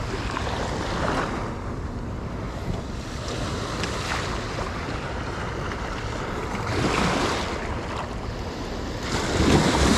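Sea surf washing in over a shallow shore, with wind buffeting the microphone. The wash swells a few times and is loudest near the end.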